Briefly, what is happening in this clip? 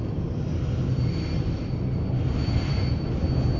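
Steady low rumble of a moving PKP type 120A passenger coach, heard from inside, its wheels running on the track behind an electric locomotive. A faint, thin high whine comes and goes above the rumble.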